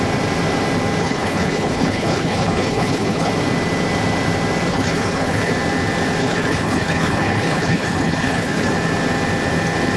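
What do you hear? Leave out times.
Helicopter in flight heard from inside the cabin: a steady, loud drone of engine and rotor with a constant high whine running through it.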